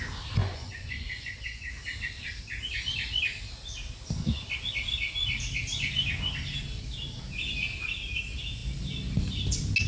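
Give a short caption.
Birds chirping and trilling in repeated short phrases.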